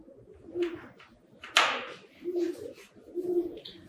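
A bird cooing faintly in the background, a short low call repeated about once a second. There is a single sharp tap about two seconds in.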